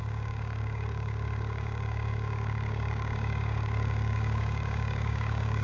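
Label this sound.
boat engine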